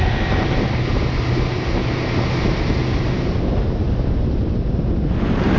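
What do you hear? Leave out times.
Outboard motor running steadily at speed with the rush of its wake.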